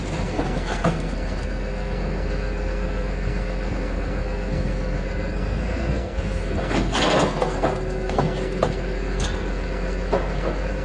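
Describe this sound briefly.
A heavy scrapyard machine's diesel engine running steadily while its steel grapple tears metal parts and panels out of a bus body, with crunching, cracking and clanging metal.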